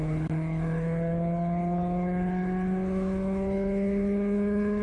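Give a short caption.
Ford 1.7 Puma four-cylinder engine with a 4-2-1 manifold and Milltek decat exhaust, heard from inside the cabin under hard track driving.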